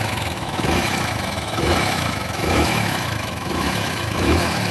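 Hero Honda motorcycle's single-cylinder four-stroke engine running, with the throttle blipped about five times. The timing chain is making a rattling noise, which the mechanic puts down to a faulty timing chain tensioner.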